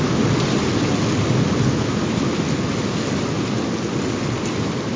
Newborough / Niwbwrch, UK - Wind in the marram at Newborough / Niwbwrch
Wind in the marram grass at Newborough / Niwbwrch, recorded with a Zoom H4n recorder and Rode wind muff and tripod. Bass cut EQ applied.
Llanfairpwllgwyngyll, UK, 28 April